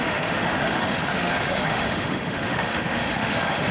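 Empty steel-wheeled coal hopper cars rolling past on the rails: a steady rumble with irregular wheel clicks mixed in.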